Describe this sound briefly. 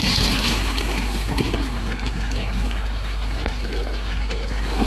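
Koi pond water trickling and splashing steadily, over a constant low hum.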